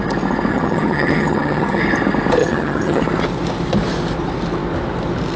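Water bubbling steadily in an electric dab rig as it is drawn through during an inhale, easing off after about three and a half seconds, with a few faint clicks.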